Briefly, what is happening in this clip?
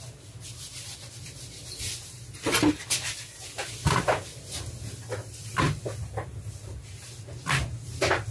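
Scattered light knocks and clicks of kitchen utensils and dishes being handled while flour and salt are readied for coating fish fillets, over a faint steady low hum.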